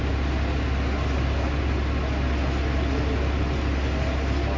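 Fire engine's diesel engine idling: a steady, low, constant rumble.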